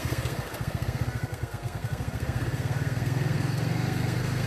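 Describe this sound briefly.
Motorcycle engine running while being ridden, picked up close from the bike.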